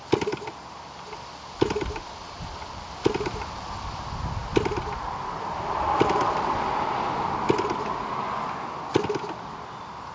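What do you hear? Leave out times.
RCGF 60cc two-stroke gasoline engine being turned over by hand-flipping its propeller with the choke on, drawing fuel through to the carburettor.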